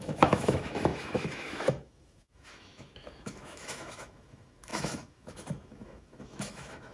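Light rustling and scattered clicks of hands handling a cardboard box and lifting the plastic Bluetooth intercom units out of their packaging insert. The handling is busiest for the first couple of seconds, goes quiet, then picks up again about five seconds in.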